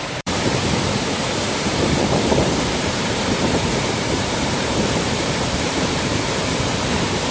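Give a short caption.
Krimml Waterfalls rushing: a steady, dense noise of falling water.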